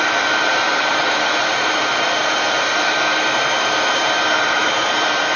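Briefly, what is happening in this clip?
Stampin' Up! embossing heat tool blowing hot air, a steady fan hiss with a faint high whine. It is melting silver embossing powder on stamped cardstock during heat embossing.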